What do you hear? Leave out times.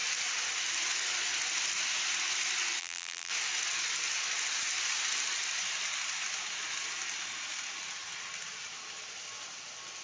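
KATO E233-series N-gauge model electric train running along its track.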